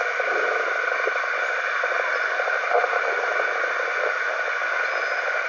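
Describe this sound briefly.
Underwater sound picked up by a camera in open sea: a steady hum and hiss, scattered clicks, and faint short high whistles that rise and fall.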